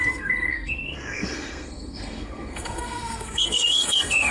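Birdsong: a bird singing clear whistled notes that glide up and down, loudest in a wavering run near the end that falls away.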